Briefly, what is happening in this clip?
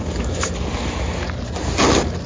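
Plastic cup scraped through fresh snow on a wooden deck railing, scooping it up.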